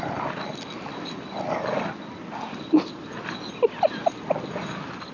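A dog yipping and whining in short, sharp cries: one about two and a half seconds in, then three more in quick succession, agitated at the person flailing in the snow. Softer swishes of arms and legs sweeping through snow come before them.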